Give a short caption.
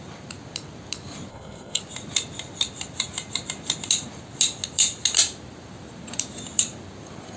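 Skif Shark II folding knife being worked open and shut by hand: a run of quick light clicks.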